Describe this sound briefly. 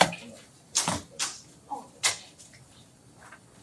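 Papers being handled and small objects set down on a table.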